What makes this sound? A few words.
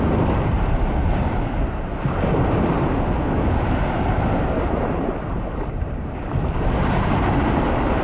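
ocean surf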